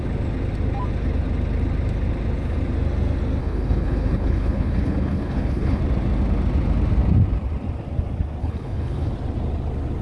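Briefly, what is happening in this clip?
Scania R tractor unit's diesel engine idling steadily, heard from inside the cab as a low, even hum.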